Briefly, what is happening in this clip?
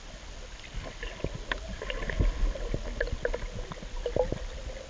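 Muffled underwater sound from a submerged camera.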